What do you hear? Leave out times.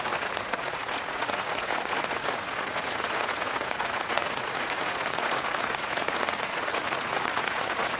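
Heavy pouring rain falling steadily on surfaces.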